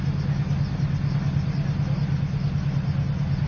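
Small two-seat helicopter running on the ground with its main and tail rotors turning: a steady low engine drone with a fast, regular rotor beat.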